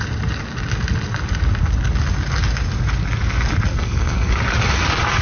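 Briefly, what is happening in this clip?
BMW i3s tyres crunching and crackling over a loose gravel surface as the car rolls slowly past close by.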